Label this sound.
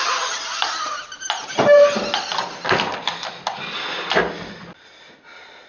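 metronome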